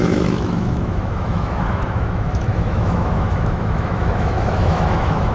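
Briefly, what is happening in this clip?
Steady road and engine noise heard from inside a moving vehicle's cab.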